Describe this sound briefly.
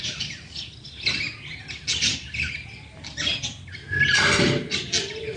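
Small birds chirping in many short, scattered calls.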